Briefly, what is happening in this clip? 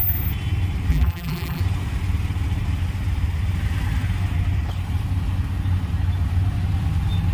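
Road traffic in a slow queue: car and motorbike engines idling and running close by, making a steady low rumble.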